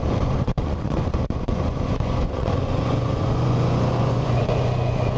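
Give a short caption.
Motorcycle engine running steadily at road speed, with rushing wind noise over the microphone.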